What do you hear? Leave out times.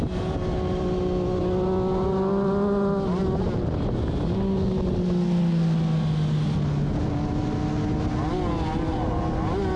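Aprilia RS250's two-stroke V-twin racing engine at high revs.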